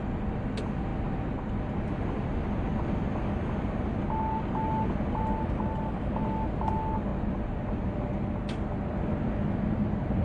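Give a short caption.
Steady drone and road noise inside a moving Mercedes-Benz truck cab at about 72 km/h.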